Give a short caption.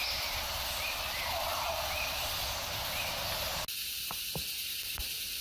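Steady hiss of water running in a shallow forest stream.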